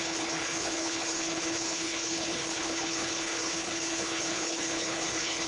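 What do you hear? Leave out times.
Milling machine running, its cutter cutting metal while the table is hand-fed through the cut.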